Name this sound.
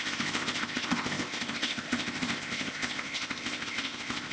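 engine starter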